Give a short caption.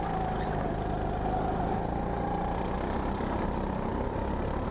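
Go-kart engine running hard on a lap of the track, its note rising and falling with the revs through the corners and straights.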